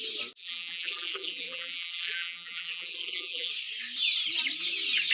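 A large flock of two-month-old country chickens (naattu kozhi) calling together: a dense mass of high peeping with short low clucks under it. It breaks off for an instant just under half a second in and grows louder about two-thirds of the way through.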